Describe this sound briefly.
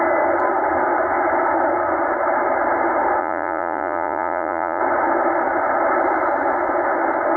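Shortwave band static hissing from a Tecsun H-501X portable receiver's speaker in upper-sideband mode as it is tuned slowly up through the 4 MHz band; the hiss is narrow and muffled, with nothing above a fairly low pitch.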